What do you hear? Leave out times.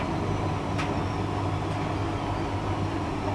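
Hotpoint front-loading washing machine running its drum motor steadily.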